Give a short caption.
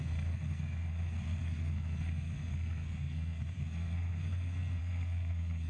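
Bass boat's outboard motor running at speed, a steady low drone mixed with wind on the microphone and water rushing along the hull.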